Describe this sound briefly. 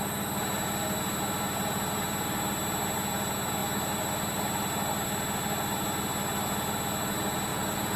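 Logik L712WM13 front-loading washing machine on its final spin.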